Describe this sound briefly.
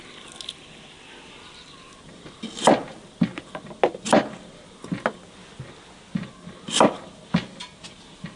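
Knife chopping through a rack of lamb onto a thick wooden cutting board.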